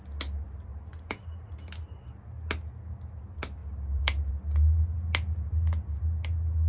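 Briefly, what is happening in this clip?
Pressure flaking a Flint Ridge flint point: sharp clicks as small flakes snap off the edge under the flaker.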